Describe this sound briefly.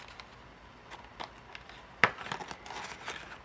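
Paper cash envelopes and bills being handled, rustling softly.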